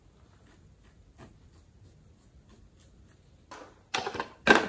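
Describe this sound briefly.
Crackling and clicking of a rigid plastic container being handled: a few faint ticks.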